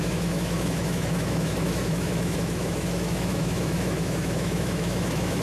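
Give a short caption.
Small-block Chevrolet 383 stroker V8 running on an engine dyno, holding a steady speed with an even, unbroken engine note.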